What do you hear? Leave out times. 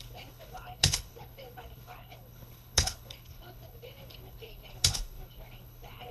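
Computer keyboard keys pressed one at a time.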